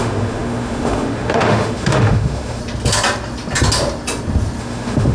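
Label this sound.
kitchen utensils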